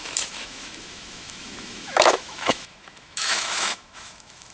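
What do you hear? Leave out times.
A series of short scrapes and crackles.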